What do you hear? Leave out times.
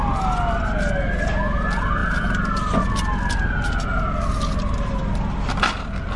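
A wailing siren.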